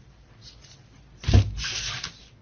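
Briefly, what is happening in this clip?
Soldering work on the underside of a power-supply circuit board: scattered small clicks and handling noise.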